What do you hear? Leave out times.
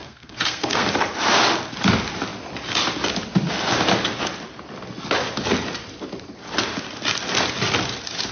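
A cardboard shipping box being opened by hand: packing tape torn and cardboard flaps and plastic wrapping rustling and crinkling in irregular scrapes throughout.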